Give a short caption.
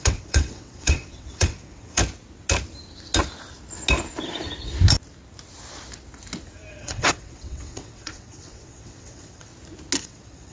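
Willow rods being handled and woven through a panel's upright stakes: rustling with many sharp clicks and knocks of wood on wood.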